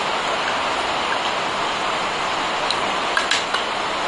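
Steady background hiss, with a small steel bowl set down on a steel thali plate a little past halfway: two sharp metallic clinks in quick succession.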